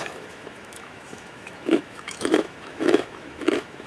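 A mouthful of crunchy cinnamon cereal being chewed close to the microphone: four crunches about half a second apart, starting about two seconds in.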